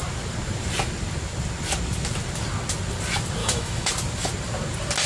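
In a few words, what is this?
knife chopping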